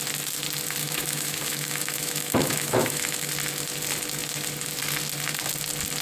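Breadcrumbed redfin perch fillets shallow-frying in margarine in a pan on low heat: a quiet, steady sizzle of fine crackles. Two short, slightly louder sounds come about two and a half seconds in.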